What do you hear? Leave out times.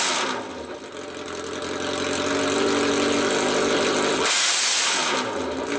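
Kawasaki Z1000 inline-four running on Arrow Race-Tech header pipes with no end cans, painfully loud: it idles.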